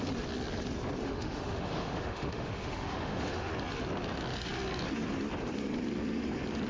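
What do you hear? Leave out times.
2016 Yamaha YZ250X two-stroke dirt bike engine running hard, its revs rising and falling constantly as it is ridden, with short knocks and clatter throughout.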